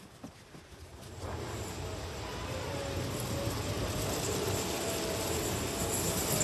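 Snow-clearing wheel loader (Komatsu WA320 with a plow blade) approaching: about one and a half seconds in, its diesel engine and a faint wavering whine come in and grow steadily louder.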